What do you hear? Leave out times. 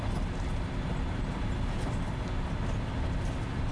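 Steady cabin noise inside a moving bus: engine and road rumble with a faint constant hum.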